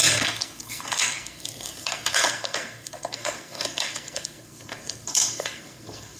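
Hard plastic toy playset being handled: irregular light clicks and knocks as its small parts are pushed on and moved about.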